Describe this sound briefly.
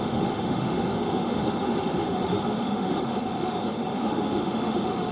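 Steam train hauled by BR Standard Class 4 2-6-4T tank engine No. 80151 running steadily along the line, heard close beside the locomotive: a continuous rumble and clatter of wheels on rails, with light clicks now and then.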